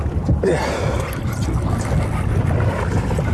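Seawater sloshing and splashing against a boat's side where a hooked fish is being pulled alongside, a steady low wash.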